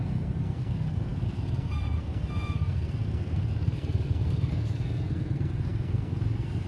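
Town street traffic, motor vehicles running past with a steady low rumble. Two short high chirps come about two seconds in.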